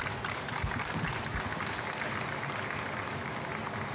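Audience applauding, the clapping tapering off toward the end.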